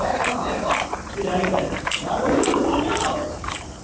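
Close-miked chewing of a hand-fed mouthful of rice with fish curry, with several sharp, wet mouth clicks and lip smacks.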